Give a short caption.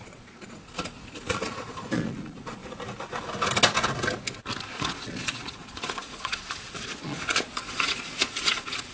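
Baking parchment rustling and crinkling as a baked sheet is handled and rolled up in it in a metal baking tin.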